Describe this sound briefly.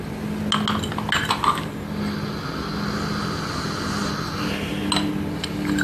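Scattered light clicks and clinks of small porcelain tea ware being handled and set down on a wooden tea tray, with two long, soft sniffs as the warmed tea leaves are smelled.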